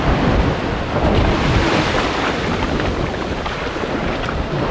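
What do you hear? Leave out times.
Sea waves washing up the beach, with wind buffeting the microphone.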